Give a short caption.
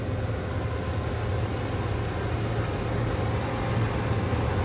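Claas Lexion combine harvesters running while cutting wheat: a steady, loud engine and machinery drone.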